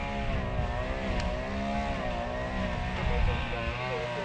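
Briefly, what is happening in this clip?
A futnet ball being kicked and bouncing on the court: a dozen or so sharp single thuds scattered through the rally.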